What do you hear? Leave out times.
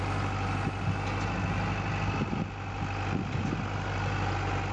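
Tractor engine running steadily under load, with mechanical clatter from the bale-handling implement.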